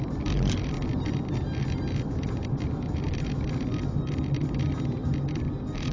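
Car driving at about 60–70 km/h: a steady rumble of engine and road noise, heard from inside the cabin through a dashcam microphone.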